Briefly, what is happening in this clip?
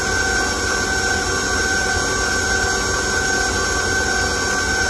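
Electric stand mixer running steadily at medium speed, its beater turning through cake batter, with a constant motor whine.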